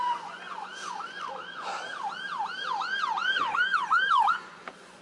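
Police car siren: a wail winding down, then switching to a fast yelp of about three sweeps a second, which cuts off suddenly near the end.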